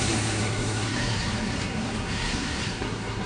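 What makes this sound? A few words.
steam locomotive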